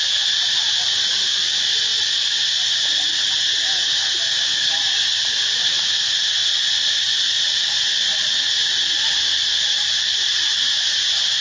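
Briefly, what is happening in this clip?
Steady, continuous chorus of insects shrilling at several pitches at once, with no pauses.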